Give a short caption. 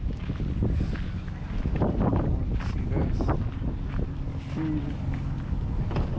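Wind buffeting the microphone: a heavy, gusting low rumble.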